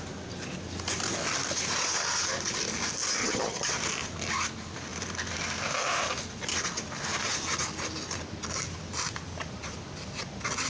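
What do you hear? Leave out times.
Foam sponge rustling and scraping under the fingers as it is stitched onto an air-filter frame, with thread drawn through the foam in short, irregular rasping scratches.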